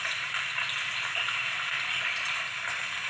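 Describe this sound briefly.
Chicken wings shallow-frying in hot oil in a pan.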